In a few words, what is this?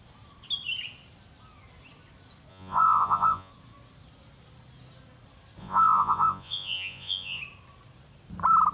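dove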